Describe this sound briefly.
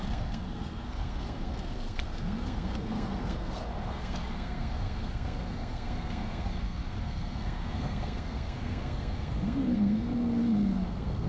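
Sports car engines blipping the throttle over and over, each rev rising and falling quickly in pitch, over the steady hum of other engines.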